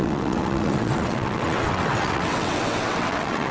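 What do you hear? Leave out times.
Mowrey hydraulic elevator arriving at a floor.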